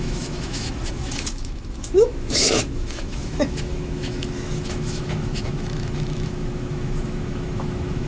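A cat's short rising chirp, followed straight away by a brief loud rustle, over a steady low room hum.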